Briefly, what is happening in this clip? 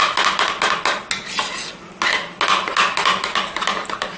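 A metal spoon stirring melted butter and cream in a bowl, clinking quickly and repeatedly against the bowl's sides.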